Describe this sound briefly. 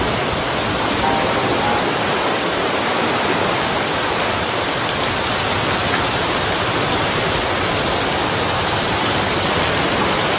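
Steady rushing noise of waves breaking on the beach.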